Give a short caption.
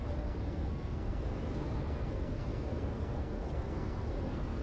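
Steady rush of road and traffic noise from a bicycle riding on wet city streets.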